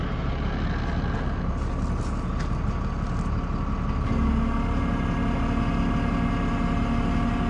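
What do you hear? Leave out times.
Crane hoist running as a heavy bulldozer track roller is lowered on its sling.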